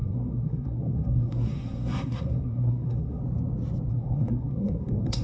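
Pen writing on paper, light scratching strokes with a few sharper ticks, over a steady low hum.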